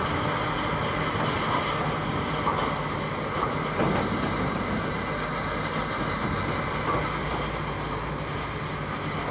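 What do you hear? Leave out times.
Komatsu PC300LC hydraulic crawler excavator working close by, its diesel engine running steadily under load as the bucket digs into mud.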